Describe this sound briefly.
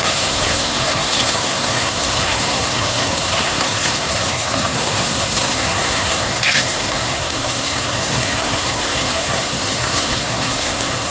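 Chicken pieces sizzling steadily as they brown in oil in a metal pot, with a fork scraping and turning them. A single sharp click stands out late on.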